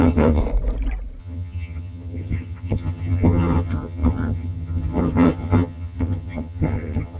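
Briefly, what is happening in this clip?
Underwater water noise picked up by a camera mounted on a speargun: a constant deep rumble of water moving past the housing.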